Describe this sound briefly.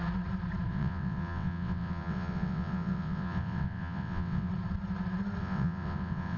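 Blade 350QX quadcopter's four brushless motors and propellers humming steadily in flight, the pitch wavering up and down as the motors change speed, over a low rumble.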